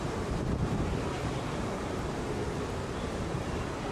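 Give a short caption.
Wind buffeting the microphone on a ship's open-sided deck, a steady rushing noise strongest in the low end.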